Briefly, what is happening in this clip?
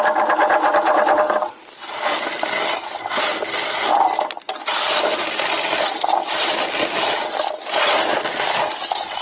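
A plastic berry-picking scoop raked through low cranberry bushes: dense scraping and rustling of leaves and twigs against its comb, with berries rattling into the scoop. Brief pauses between strokes.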